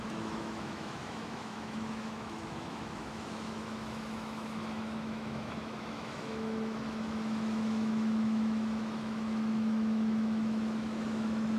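A steady low droning tone from an instrument, swelling louder a little past halfway, with a few brief higher notes above it, over the hiss of wind.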